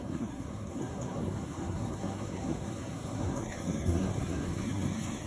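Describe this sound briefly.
Thunder.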